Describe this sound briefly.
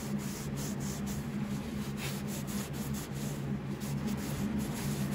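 Paper towel rubbing wood stain into a small wooden handle piece: a run of short, irregular wiping strokes, over a steady low hum.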